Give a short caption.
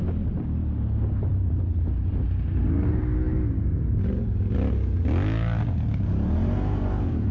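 ATV engine running under load on a rough trail, a constant low rumble whose pitch rises and falls with the throttle.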